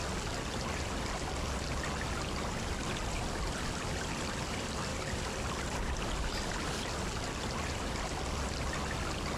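Shallow, rocky creek running steadily over stones, a continuous babble of flowing water.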